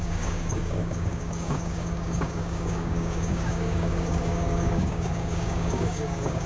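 Double-decker bus's diesel engine idling steadily while the bus stands at a stop, heard from inside the bus.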